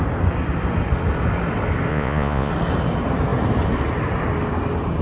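Steady low engine rumble over continuous city background noise, with no sudden sounds.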